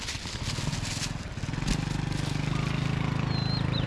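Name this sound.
motor vehicle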